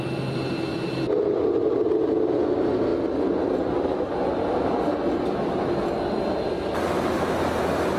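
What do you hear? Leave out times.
Steady in-flight cabin noise of a KC-135R Stratotanker: the rumble and rush of engines and airflow.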